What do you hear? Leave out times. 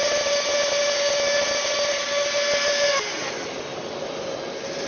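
CNC router spindle cutting a polycarbonate sheet, a steady machining noise with the dust-extraction vacuum running.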